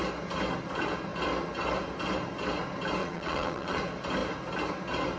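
Innofood stand mixer running at steady speed, its beater turning in the stainless steel bowl and creaming butter and icing sugar. Its motor hum carries a regular beat about two to three times a second.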